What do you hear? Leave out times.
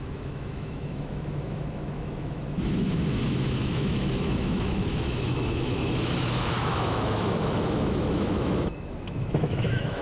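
Kodiak 100's Pratt & Whitney PT6A turboprop engine and propeller running steadily, heard from inside the cabin during approach and landing on a grass strip. The sound comes in several cut-together stretches that jump abruptly in level.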